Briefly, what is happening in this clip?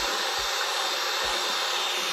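Electric hand mixer running steadily, its beaters whisking eggs and vanilla in a plastic bowl.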